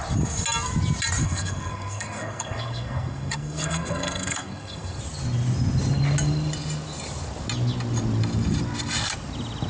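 Aluminum feather-flag pole sections clinking and tapping against each other as they are handled and pushed together. There are a few sharp metallic clinks about half a second in, another near the middle and one near the end, over a low hum that rises and falls.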